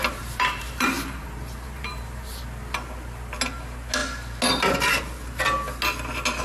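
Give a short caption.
Seven-eighths wrench clicking and clinking against metal as a fastener under the truck is tightened by hand: irregular metallic clicks in short runs.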